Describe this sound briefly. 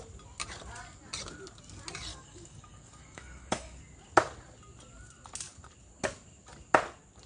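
Metal spatula stirring and scraping a thick soy-sauce braise of python pieces in a steel wok, clinking against the pan at irregular intervals.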